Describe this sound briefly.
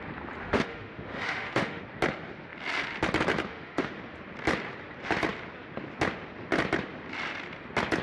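Fireworks going off.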